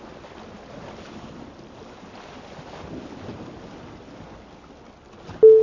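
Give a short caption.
Sea ambience: a faint, steady wash of waves and wind.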